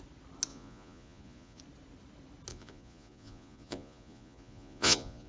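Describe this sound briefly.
Pliers clicking against a bicycle chain's master link as it is worked to unclip it.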